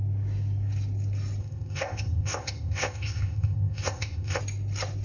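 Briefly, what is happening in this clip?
Chef's knife chopping spring onions on a wooden chopping board.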